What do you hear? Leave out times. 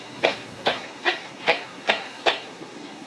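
Rubber galoshes stepping in a deep puddle.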